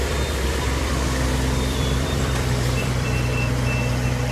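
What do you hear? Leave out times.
Kubota KX41-3V mini excavator's diesel engine running steadily while the machine works, with a travel warning alarm beeping in a regular series for most of the time. Three sharp knocks sound along the way.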